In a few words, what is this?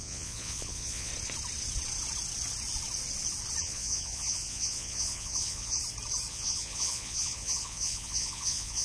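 insects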